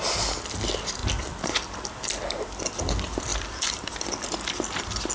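Close-miked mouth sounds of someone eating instant noodles: chewing and slurping with many small wet clicks.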